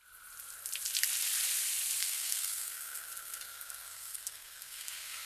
water sea spray E02
A hose spray nozzle spraying while passing the mic. Can be used as sweetener for sea spray hitting the deck of a ship.
hose, nozzle, sea-spray, ship, spray, water